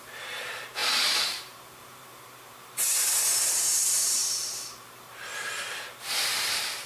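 A bodybuilder's forceful, hissing breaths while straining to hold flexed poses: three loud breaths, the middle one about two seconds long, and the first and last each coming just after a shorter, quieter breath.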